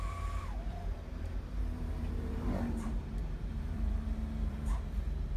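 Mitsubishi Canter truck's diesel engine and road rumble heard from inside the cab while driving, a steady low drone. A held high tone stops about half a second in.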